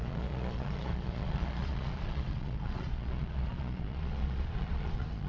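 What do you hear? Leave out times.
Freight train of covered hopper wagons rolling past, steel wheels clattering over the rail joints in an uneven clickety-clack.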